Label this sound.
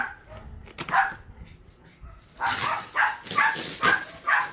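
dog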